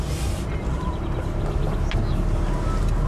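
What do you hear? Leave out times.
Car interior noise while driving slowly.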